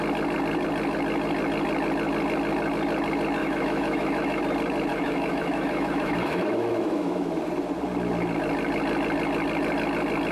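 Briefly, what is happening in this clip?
Chevrolet Corvette C6's 6.0-litre LS2 V8 idling cold on its stock exhaust, which fades out.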